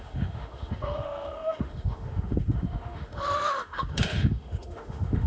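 Flock of free-range chickens clucking and calling, with a drawn-out call about a second in and two loud harsh calls around three and a half and four and a half seconds in, over an uneven low rumble.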